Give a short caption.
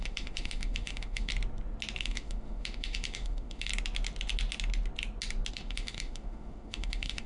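Typing on an ai03 Altair-X split mechanical keyboard with Gateron Baby Raccoon linear switches in a full polycarbonate plate, with stock springs and GMK keycaps. A fast, steady run of keystrokes broken by a few short pauses.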